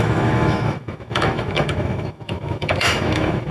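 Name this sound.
screwdriver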